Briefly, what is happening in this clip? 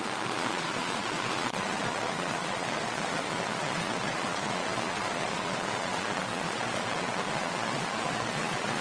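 Woodland stream cascading over rock ledges: a steady, full rush of falling water.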